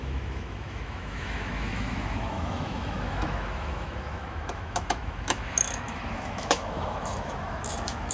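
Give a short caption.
Road traffic passing: a low rumble with a rush of tyre and engine noise that rises and fades several times.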